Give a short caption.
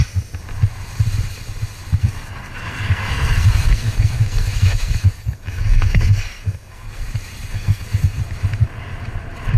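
Wind buffeting a helmet-camera microphone on a fast ski descent, with ski edges scraping and chattering over hard, suncupped summer snow.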